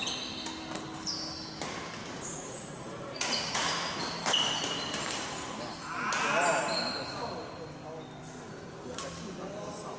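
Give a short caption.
Badminton rally on an indoor court.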